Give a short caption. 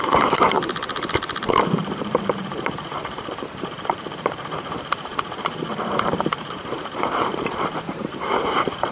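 Underwater sound picked up by a snorkeller's camera just below the surface.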